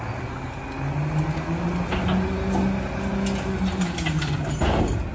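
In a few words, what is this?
garbage truck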